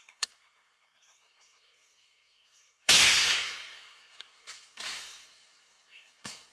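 .22 caliber rifle shot fired at a squirrel in a tree: one loud, sharp crack about three seconds in, fading over about a second. A softer burst of noise follows about two seconds later, and a few sharp clicks come before and after.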